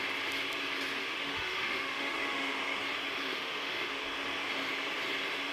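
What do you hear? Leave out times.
Steady machine hum with a constant low tone, with a few faint clicks over it.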